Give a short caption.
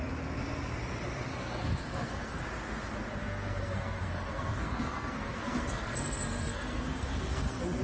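Steady road traffic noise from a nearby street.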